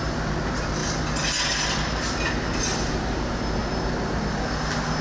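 Steady machinery hum and hiss from refrigeration equipment, with a brief rustle of the camera being handled about a second in and a few clicks near the end.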